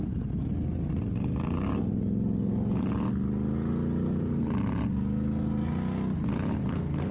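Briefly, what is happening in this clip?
ATV engine running steadily at low revs.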